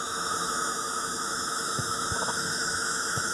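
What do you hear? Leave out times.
Dental saliva ejector suction hissing steadily in a patient's mouth, with a few faint clicks of tweezers on teeth.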